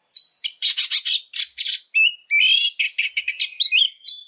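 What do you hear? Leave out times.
Male oriental magpie-robin singing loudly and without letup: rapid, varied phrases of chattering, trilled and whistled notes, full of mimicked phrases, broken by short pauses.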